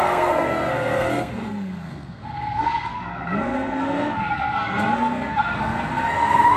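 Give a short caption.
Nissan VH45 4.5-litre V8 in an S13 coupe drifting.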